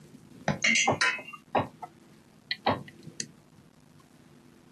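Small hard clicks and clinks of parts being handled on a workbench: a quick cluster about a second in, then a few single clicks, each sharp and brief.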